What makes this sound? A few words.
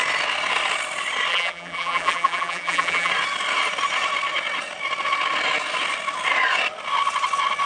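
bandsaw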